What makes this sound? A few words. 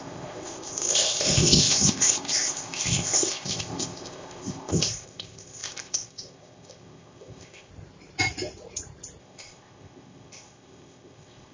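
water tap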